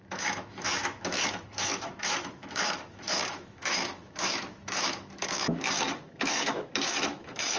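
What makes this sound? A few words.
ratchet wrench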